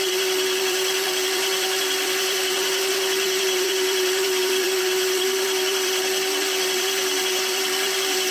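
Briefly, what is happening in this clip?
Electric-motor-driven line-boring bar turning in the cast-iron bearing bore of a windmill head, taking a rough cut: a steady machine hum with a strong constant tone.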